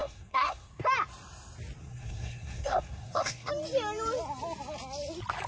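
Children's voices: a few short, high exclamations, then a longer wavering call, with no clear words. A splash of a fish going into the water comes near the end.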